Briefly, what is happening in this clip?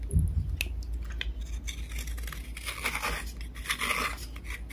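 A kitchen knife blade scraping and clicking against a water-soaked black bar, in many short scratchy strokes, with splashes and drips from the bowl of water it is held over.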